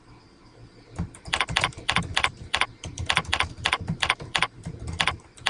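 Typing on a computer keyboard. After about a second and a half of quiet, quick runs of sharp keystrokes follow, with short pauses between the words.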